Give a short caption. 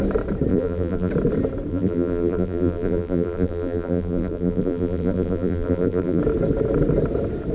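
Off-road 4x4 driving slowly along an unsurfaced green lane, heard from inside the cab: a steady low engine and tyre rumble, with a few short knocks.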